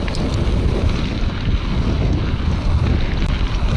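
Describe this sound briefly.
Wind rushing over an action camera's microphone as a hardtail mountain bike rolls along a gravel track, with a steady low rumble from the tyres and frequent small knocks and rattles from the bike over the rough surface.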